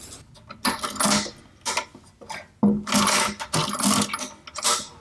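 Brunsviga hand-cranked mechanical calculators being turned, first the earlier black Model 10 and then the Nova 10: about four short bursts of clicking and clattering from the crank and gear mechanism.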